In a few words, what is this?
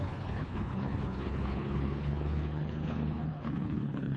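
truck engine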